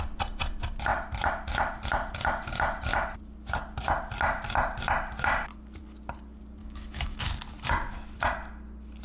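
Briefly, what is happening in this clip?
Kitchen knife chopping on a cutting board: scattered chops.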